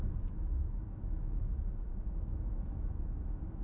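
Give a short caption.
Steady road and wind noise inside the cabin of an electric Genesis GV70 at highway speed of about 100 km/h: an even, low rumble with new sound deadening fitted.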